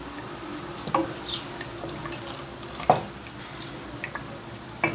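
A wooden spoon stirring thick, boiling tarhana soup in a steel pot: a few soft, wet plops and knocks, about one every two seconds, the loudest about three seconds in.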